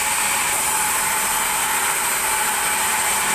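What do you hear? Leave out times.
Large vertical band saw running steadily with a constant high whine, its blade ripping thick timber planks as they are fed through.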